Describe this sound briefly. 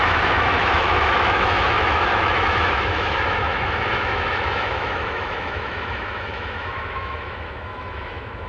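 Boeing 737 MAX 8 jet airliner passing by on its landing approach.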